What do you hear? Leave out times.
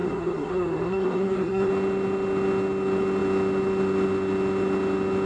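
Motor and propeller of an FPV model aircraft, heard from its onboard camera: a steady hum at one unchanging pitch under a layer of rushing air.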